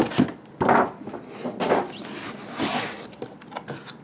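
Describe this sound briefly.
A cardboard box being unpacked by hand, with irregular scraping, sliding and rubbing of cardboard as it is handled and its lid opened.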